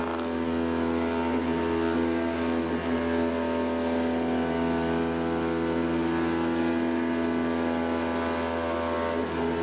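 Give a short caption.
Kimla CNC cutting head running, its oscillating knife buzzing as it cuts gasket sheet over a steady machine hum.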